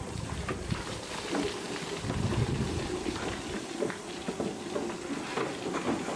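Water pouring from large plastic bottles over people's heads and splashing down onto wetsuits and concrete: a steady splashing rush with small scattered spatters.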